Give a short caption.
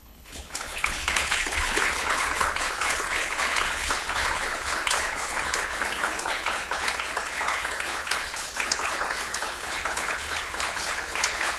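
Audience applauding after a brief hush.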